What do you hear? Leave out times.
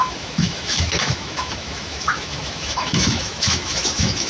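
A fox and a kitten wrestling in straw: irregular scuffling, rustling and soft knocks.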